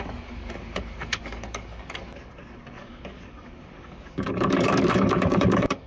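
Ratchet wrench clicking rapidly as it tightens a nut on a car's rear wiper motor. Light clicks and knocks of handling come first. A longer run of ratcheting starts about halfway through, and a shorter one follows near the end.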